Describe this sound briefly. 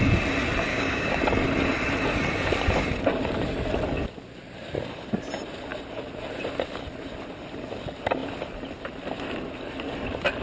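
Mountain bike rolling down a dirt trail: a steady rumble of tyres on dirt with scattered clicks and rattles from the bike, plus wind on the microphone.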